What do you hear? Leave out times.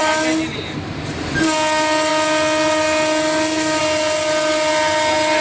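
Electric locomotive's horn heard from inside the cab in two long blasts.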